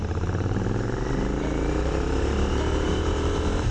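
Royal Enfield motorcycle engine pulling hard under acceleration, its pitch rising steadily, then dropping suddenly near the end at an upshift.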